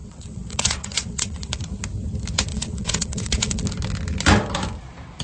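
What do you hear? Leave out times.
Wood fire crackling and snapping in the open firebox of a small steel wood stove, over a low rumble of the burn.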